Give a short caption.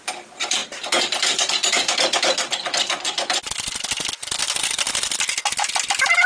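Press-fit steel cylinder sleeve being forced into the heated aluminium block of a 1989 Mercury 115 outboard under a hydraulic bottle-jack press, with a rapid squawking metal chatter in several long stretches broken by short pauses. The heavy press fit makes the sleeve grab and slip in the bore as it goes in.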